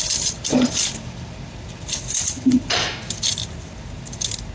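Stacked gold bangles clinking and jingling against each other in short bursts of metallic clicks as the wrists move, with two brief vocal sounds about a half and two and a half seconds in.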